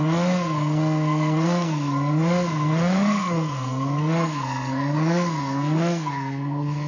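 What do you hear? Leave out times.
Nissan 350Z's 3.5-litre V6 engine revving hard, its pitch swinging up and down again and again as the throttle is worked through tyre-sliding donuts, with the rear tyres squealing.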